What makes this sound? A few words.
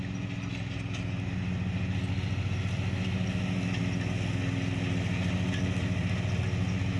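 lawn mower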